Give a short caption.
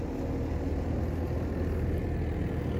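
A New Holland Ghazi tractor's diesel engine runs at a steady speed, driving a wheat thresher through its PTO shaft. The engine and the thresher together make a steady, even drone.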